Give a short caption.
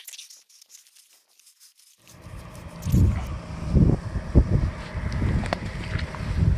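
Wind buffeting the microphone.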